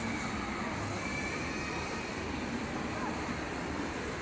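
Steady background noise of a busy indoor shopping mall, with a murmur of distant voices.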